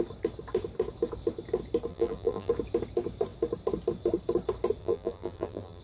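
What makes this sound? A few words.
liquid pouring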